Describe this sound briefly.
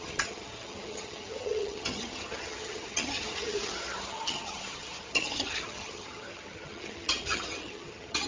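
Steel ladle stirring chicken liver pieces in a nonstick kadai, with irregular clicks and scrapes of the ladle against the pan over a faint sizzle from the low flame.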